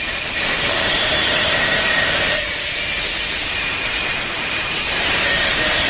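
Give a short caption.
Handheld angle grinder with an abrasive cut-off disc cutting through a steel saw blade: a loud grinding screech over the motor's thin steady whine.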